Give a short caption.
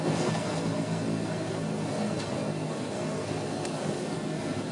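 Cabin noise of a Bombardier Dash 8-100 taxiing, its turboprop engines and propellers running steadily. It is a steady drone with a low hum.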